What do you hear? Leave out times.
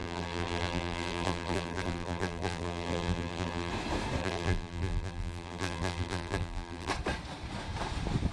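Passing freight wagons, flatcars and hoppers, clattering close by: steady rolling rumble of the wheels with a stream of sharp knocks as the wheelsets cross the rail joints.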